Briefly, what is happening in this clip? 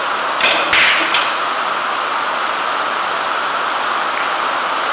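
A three-cushion carom billiards shot.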